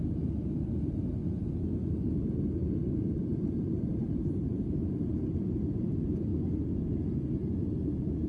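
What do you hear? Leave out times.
Steady low rumble of a Southwest Airlines Boeing 737's jet engines and rushing air, heard from inside the passenger cabin during the climb after takeoff.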